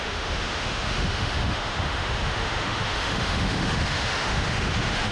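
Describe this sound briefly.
Steady hiss of rain, with gusts of wind buffeting the microphone in uneven low rumbles and cars passing on the wet road.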